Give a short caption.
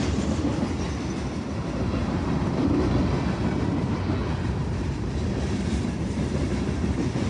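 Freight cars (tank cars and boxcars) rolling past, their steel wheels clacking over the rail joints above a steady rumble.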